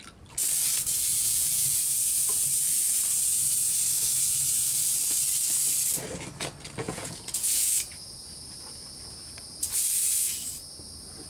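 Airbrush spraying clear cleaning fluid out into a trash bag to flush the old paint before a colour change. It gives a steady hiss of air and spray for about five seconds, then two short bursts.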